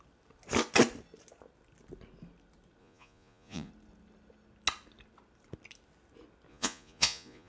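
Close-miked wet eating sounds: a string of sharp, irregularly spaced lip smacks and mouth clicks as mouthfuls of oatmeal fufu dipped in stringy ogbono soup are eaten.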